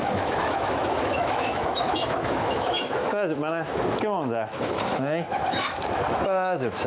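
Young racing pigeons cooing in a loft: several drawn-out, bending coos in the second half, over a steady background hiss.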